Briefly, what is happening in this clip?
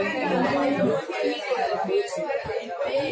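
Many voices talking at once: students chattering in a classroom, with no single voice standing out.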